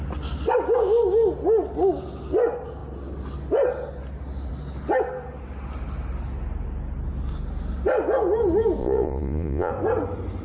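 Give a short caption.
A dog barking over and over in four bouts of several quick barks, with a few single barks in between.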